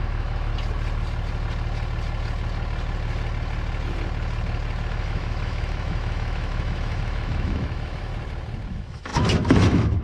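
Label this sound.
engine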